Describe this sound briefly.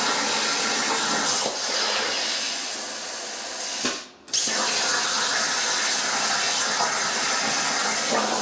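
Plasma cutter torch on a Langmuir Systems Crossfire Pro CNC table cutting 14-gauge steel sheet at raised air pressure: a loud, steady hiss of the arc and its air.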